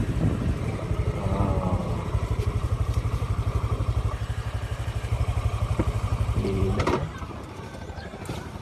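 Motorcycle engine running with a fast, even beat while riding. About seven seconds in there is a short sharp sound, after which the engine goes quieter for a couple of seconds before picking up again.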